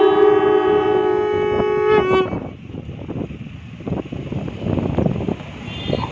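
Several conch shells (sangu) blown together on one long held note that ends about two and a half seconds in, likely the close of the national anthem played on conches. After it comes a quieter stretch of outdoor noise with voices.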